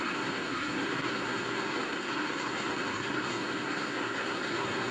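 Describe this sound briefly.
Vertical milling machine running with an end mill cutting metal, taking light side passes along the edge of a cam part. A steady spindle hum mixes with continuous cutting noise.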